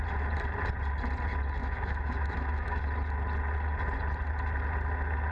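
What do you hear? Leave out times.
Polaris RZR 4 side-by-side's engine running steadily while driving along a dirt road, with a constant heavy low rumble and no letting up.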